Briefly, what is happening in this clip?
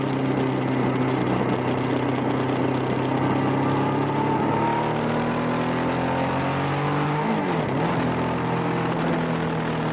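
Motorcycle engine on track, its pitch rising under acceleration and falling off again several times over as it works through corners.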